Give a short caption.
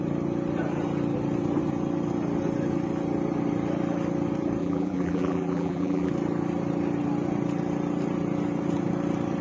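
Boat engine running steadily at an even pitch, a constant drone without revving.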